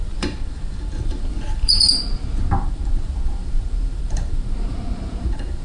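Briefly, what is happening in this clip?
Light handling sounds of thread being worked into a whipping knot on a lure held in a fly-tying vise.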